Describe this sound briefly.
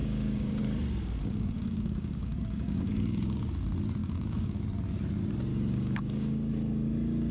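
Can-Am ATV's V-twin engine running under load in deep snow. Its pitch rises and falls again and again as the throttle is opened and eased off.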